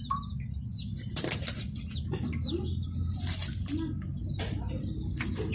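A plucked duck carcass being handled and pulled apart by hand, giving several sharp wet snaps and slaps, the loudest about one and a half seconds in and again past three and a half seconds. Small birds chirp briefly in the background.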